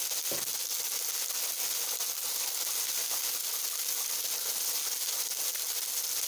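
Beef and bacon patties frying in a Sunbeam electric frying pan: a steady sizzle of fat, with a light crackle.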